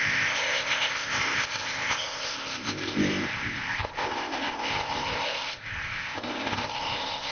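Wood lathe running while a skew chisel takes a heavy cut along a spinning walking-stick blank, a steady hiss of cutting over the motor's low hum. The sound dips briefly twice, about four and five and a half seconds in.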